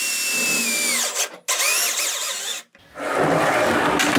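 Cordless drill/driver driving screws into a steel drawer slide in two short bursts: a whining motor whose pitch drops at the end of the first burst and rises in the second. Then a louder, rougher rattling noise with two sharp clicks near the end.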